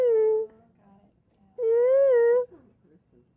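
A woman's voice humming or singing two long wordless notes, each about a second long, the pitch rising slightly and falling back.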